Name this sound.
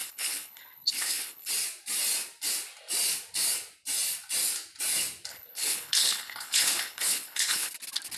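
spray can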